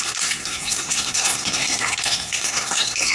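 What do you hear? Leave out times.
Whole peeled boiled eggs sizzling in shallow oil in a metal kadhai while a metal spatula scrapes and taps the pan, turning them. This is the stage where the eggs are fried until golden.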